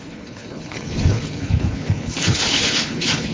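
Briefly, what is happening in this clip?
Paper sheets being handled and shuffled on a table close to a microphone.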